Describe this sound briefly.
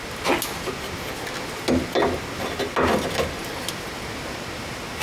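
Scattered metal clicks and clanks of a clamp being handled and fastened onto a car's suspension arm.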